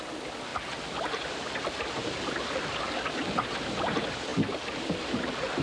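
Steady rush of wind and water along the waterfront, with scattered small knocks and a few brief low creaks.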